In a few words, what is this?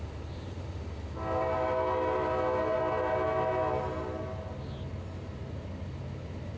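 train horn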